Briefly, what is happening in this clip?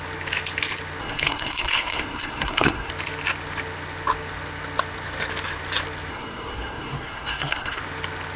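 Plastic cup and sticky tape being handled on a table.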